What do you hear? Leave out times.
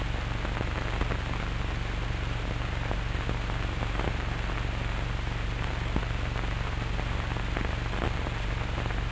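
Steady hiss and low hum from an old cine film soundtrack, with faint scattered crackles and clicks.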